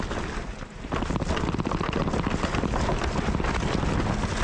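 Wind buffeting the microphone of a camera carried on a mountain bike, with the dense rattling and knocking of the bike over rough trail. It gets louder about a second in.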